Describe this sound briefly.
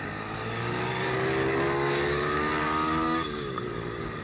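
160cc pit bike's single-cylinder engine at race pace, heard onboard: it revs up and falls back again and again, with sudden drops in pitch as the rider shifts and brakes for the corners.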